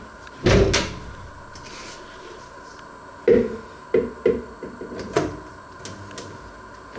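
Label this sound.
oven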